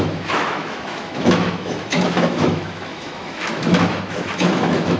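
Factory machinery running: repeated clattering strokes, roughly one or two a second, over a steady hum.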